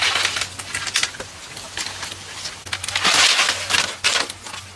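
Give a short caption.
Dry bamboo poles and slats clicking and knocking against each other as they are handled and lashed to a frame, with three longer rattling clatters.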